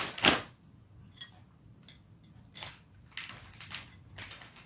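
A short crinkle of a plastic packaging bag about half a second in, then faint, scattered small clicks and rustles of jewellery and packaging being handled.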